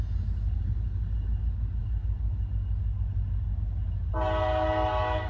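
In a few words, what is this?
train horn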